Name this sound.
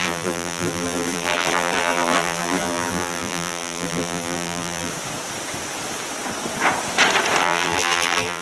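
wind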